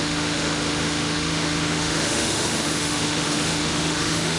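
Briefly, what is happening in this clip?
Gas pressure washer engine running steadily while a BE Whirl-a-Way 14-inch surface cleaner sprays the concrete with a steady hiss.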